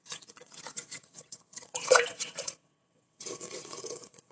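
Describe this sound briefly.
Water swished and splashed around inside a steel mixer-grinder jar as a hand wipes the leftover rice batter off its walls, in irregular bursts with light knocks against the steel.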